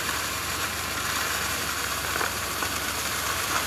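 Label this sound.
vacuum cleaner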